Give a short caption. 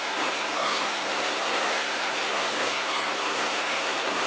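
Several vertical sachet packing machines running together: a steady, dense mechanical clatter of rapid clicks that does not let up.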